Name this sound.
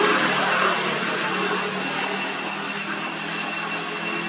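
background noise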